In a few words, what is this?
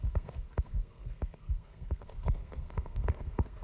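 touchscreen typing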